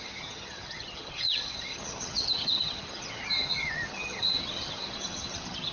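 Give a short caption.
Wild birds chirping and twittering.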